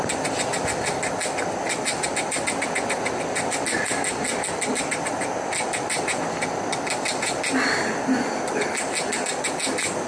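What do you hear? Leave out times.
Gray squirrel gnawing on food held in its paws: bouts of rapid, fine scraping ticks, over a steady low background hum.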